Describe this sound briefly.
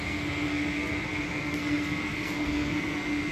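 Automatic car wash air dryer blowers running, a steady loud rush of air with a low hum and a high whine held over it.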